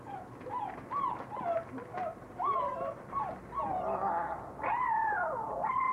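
Basset hound puppies whining and yelping in short cries that rise and fall in pitch, sparse at first, then overlapping and louder in the second half.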